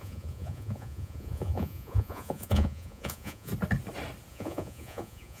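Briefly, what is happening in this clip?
Quail moving about a wire-floored cage: irregular small taps, scuffs and pecks.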